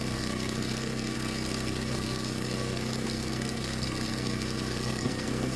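Small motor on a toy tractor running steadily, driving a homemade miniature paddy-threshing machine through rubber belts: an even mechanical hum with a higher hiss.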